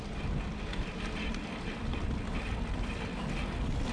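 Steady low wind rumble on the microphone during a bicycle ride, with faint ticks and rolling noise from the moving bike.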